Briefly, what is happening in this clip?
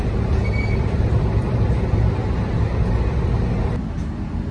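Steady rumble of a train running, heard from inside the passenger carriage.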